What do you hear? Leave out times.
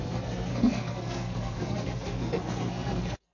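Countertop water dispenser running a steady stream into a glass.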